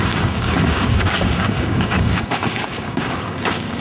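Irregular footsteps and scuffs on gravelly dirt, made up of short crunching knocks at uneven intervals.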